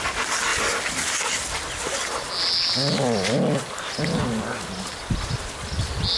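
Bouvier des Flandres vocalising in play: a short wavering growl-like call that rises and falls about halfway through, followed by a shorter one.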